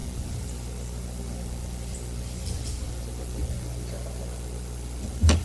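Steady low hum of room or mains noise with faint rustling, and a short thump about five and a half seconds in.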